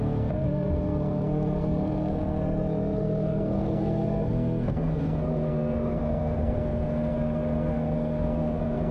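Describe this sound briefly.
Sport motorcycle engine running at speed on the highway.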